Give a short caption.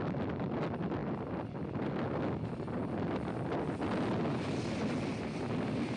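Wind buffeting the microphone and the running noise of a moving train, heard from an open carriage window, with scattered light clicks.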